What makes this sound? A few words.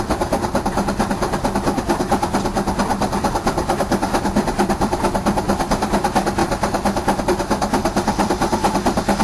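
engine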